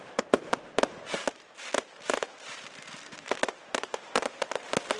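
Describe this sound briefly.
Category 2 and 3 fireworks being fired in a rapid, irregular barrage.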